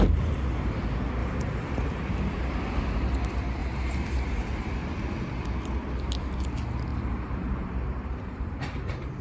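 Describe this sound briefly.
Hatchback tailgate of a Hyundai Ioniq being shut.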